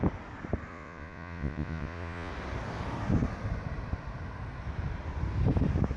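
A car passing close by on the road: tyre and engine noise swells to a peak about two and a half seconds in and fades as it moves away. Wind gusts buffet the microphone near the start and again near the end.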